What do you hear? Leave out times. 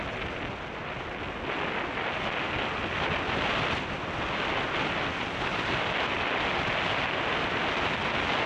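Steady wind noise on the microphone of a camera mounted on a moving trail motorcycle, drowning out any clear engine sound.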